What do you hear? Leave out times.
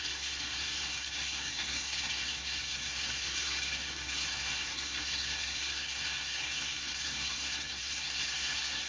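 Mud Dog 1200 hydro excavator vacuuming mud and gravel up its dig tube: the steady rush of air drawn by the truck's Roots blower, with debris being sucked up the hose.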